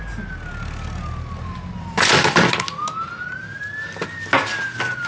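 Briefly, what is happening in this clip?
An emergency-vehicle siren wailing in the background.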